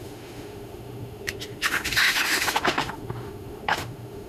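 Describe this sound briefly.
Paper and cardboard being handled: an instruction booklet's pages rustling and crackling as they are opened and turned. The sounds come in short scattered bursts with quiet gaps between.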